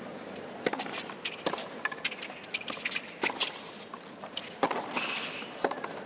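Tennis rally on a hard court: a series of sharp racket-on-ball hits, roughly one a second, with the ball's bounces between them.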